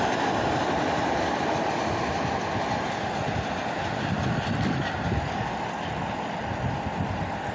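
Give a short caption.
Freight train of tank wagons rolling past over the crossing.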